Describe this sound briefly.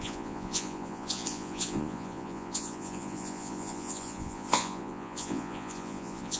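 Close-up eating sounds with bare hands: scattered soft wet clicks and smacks from fingers and lips on a curry-coated boiled egg.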